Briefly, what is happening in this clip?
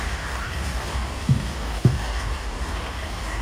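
Steady low outdoor background rumble with several faint, soft knocks scattered through it.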